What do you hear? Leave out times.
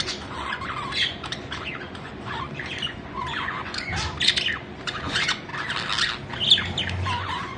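A flock of budgerigars chirping and chattering.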